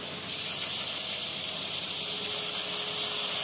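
Hitachi hydraulic excavator's diesel engine running steadily under load as its bucket tips wet river sand and gravel into a dump truck's bed, with a steady hiss that comes in under half a second in.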